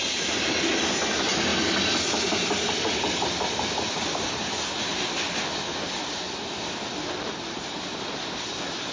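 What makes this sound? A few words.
freight train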